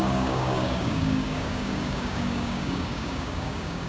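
A man's low, drawn-out chanting voice, sliding slowly between long held notes: the tembang singing of a Sasak pepaosan reading.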